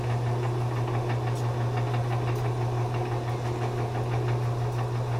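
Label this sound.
boat lift motor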